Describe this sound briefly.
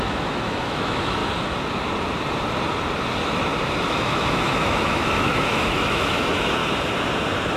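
Ocean swell breaking and washing against sea rocks: a steady rush of surf, with wind noise on the microphone.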